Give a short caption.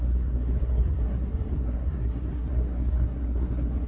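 A 2008 MAN 16.240 Designline bus's diesel engine heard from inside the moving bus, over steady road rumble. The engine note rises and falls as the bus pulls away and eases off.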